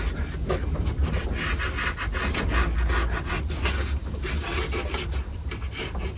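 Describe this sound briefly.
Pencil scratching short marks on a paper template laid over the wooden hull of a model ship: faint, quick strokes in uneven runs, with hands rubbing and shifting the paper strip.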